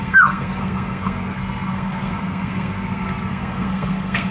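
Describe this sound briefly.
A steady mechanical hum.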